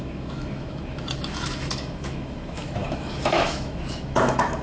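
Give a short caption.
Small metal clicks and clinks as a toroidal power transformer and its mounting hardware are handled on a metal case plate.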